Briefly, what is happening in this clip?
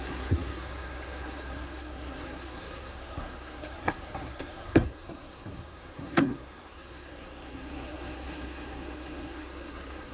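Scania R truck's diesel engine idling steadily, heard from inside the cab.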